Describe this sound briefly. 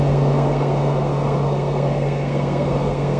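Steady drone of vehicles cruising at highway speed: an even engine hum over tyre and road noise.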